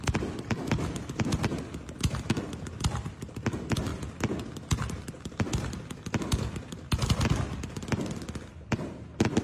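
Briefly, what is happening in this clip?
Fireworks going off in rapid volleys of bangs and crackling.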